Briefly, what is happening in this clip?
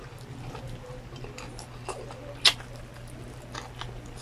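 Close-up chewing and biting of crispy McDonald's fried chicken, with crunching of the breaded skin and wet mouth sounds.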